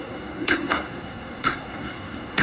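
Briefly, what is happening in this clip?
Wire cutters snipping through the wire stems of an artificial greenery pick.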